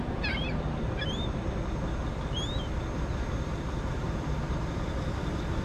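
Gulls calling: a quick run of sharp calls that stops about half a second in, then two single rising calls. Under them runs the steady rumble of an idling diesel truck engine.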